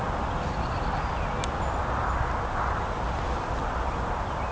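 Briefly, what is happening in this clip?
Wind buffeting the microphone, a steady uneven rumble, with three faint sharp clicks spread through it.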